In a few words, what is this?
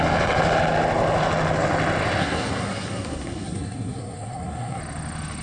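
helicopter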